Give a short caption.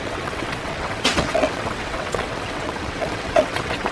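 Wood fire crackling under a pot of soup at the boil.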